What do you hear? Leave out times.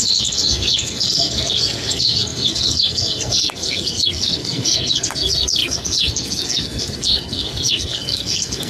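A dense chorus of many small birds chirping without pause, high-pitched.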